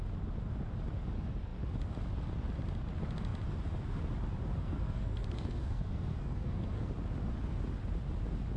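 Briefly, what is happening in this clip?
Steady low rumble of wind buffeting the microphone, mixed with the road noise of a car driving along.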